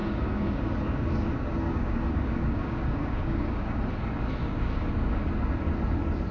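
Loud, steady vehicle rumble that swells in just before the start and then holds without a break.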